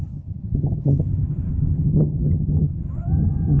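Wind buffeting a camera microphone while a snowboard rides through deep powder: a heavy low rumble with scattered knocks and a faint hiss of snow. Near the end, a short call rises and falls in pitch.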